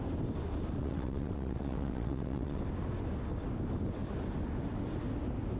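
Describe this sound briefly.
A car driving at a steady cruising speed: a continuous rumble of tyres and engine, with wind noise on the microphone.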